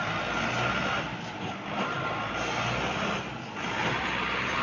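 Sonalika 60 hp tractor's diesel engine running loudly, its level swelling and dipping a few times.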